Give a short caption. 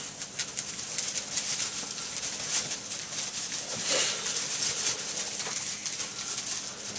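Retriever puppies scuffling and playing in a bed of wood shavings, the shavings rustling and scratching under their paws, with a few faint puppy squeaks and yips.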